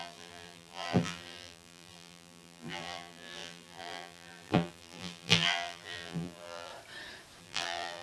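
A woman panting and breathing hard under exertion, with a few sharp thumps against the floor during dumbbell exercise.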